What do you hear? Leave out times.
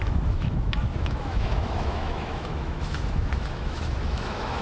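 Heavy low rumble of wind and handling noise on a walking camera's microphone, with scattered light footstep clicks.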